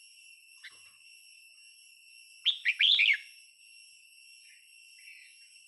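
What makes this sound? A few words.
bulbul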